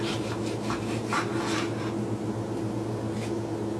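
Carving knife sawing through a smoked javelina hind quarter on a wooden cutting board: a run of short, soft slicing strokes over about the first two seconds, then it goes still.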